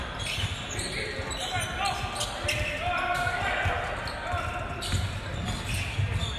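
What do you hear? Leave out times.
Live basketball play in a large gym: a ball bouncing on the hardwood court and sneakers squeaking sharply several times, over the steady murmur of spectators' voices echoing in the hall.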